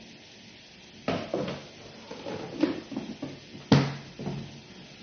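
Plastic food-storage container being handled and its lid pressed down and snapped shut: a run of knocks and clicks starting about a second in, the sharpest about four seconds in.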